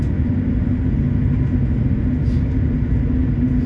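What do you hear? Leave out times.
Steady low rumble and constant hum inside an airliner cabin on the ground near the gate, from the idling jet engines and the cabin air system, with a few faint clicks.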